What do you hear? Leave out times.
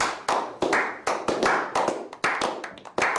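A small group's slow clap.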